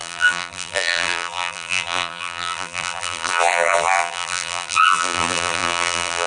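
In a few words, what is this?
dog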